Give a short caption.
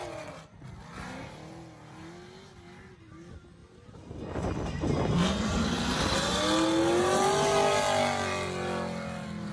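Drift cars' engines revving hard at high rpm, in several short clips, the pitch climbing and dropping with throttle and gear changes, with tyre squeal. One of them is a V8 ute with a supercharger poking through its bonnet.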